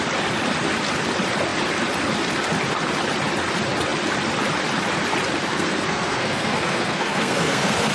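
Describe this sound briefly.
A shallow forest stream running over rocks.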